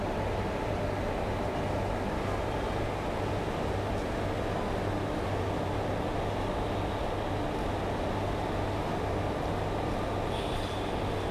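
Passenger train pulling out of a station and gathering speed, heard from the open doorway of the coach: a steady, loud running rumble with a low hum under it. A short hiss about a second long comes near the end.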